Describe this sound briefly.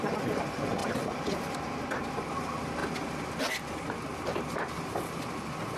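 Irregular light clicks and taps of small metal parts being handled on an aluminium aircraft fuselage, as a tab and snap bushing are fitted to a rib.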